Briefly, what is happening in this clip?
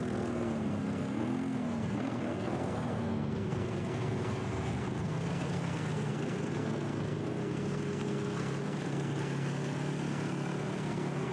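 ATV and lifted side-by-side engines revving through deep mud.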